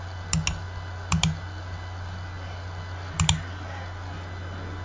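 Computer mouse clicking: three quick pairs of clicks, about half a second, a second and a half, and three and a half seconds in, over a steady low electrical hum.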